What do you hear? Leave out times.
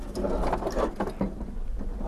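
Shuffling footsteps on carpet and rustling handling noise, with a few light knocks.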